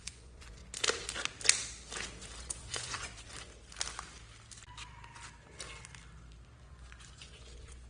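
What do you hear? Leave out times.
Hands squishing and stretching clear slime with glitter mixed in.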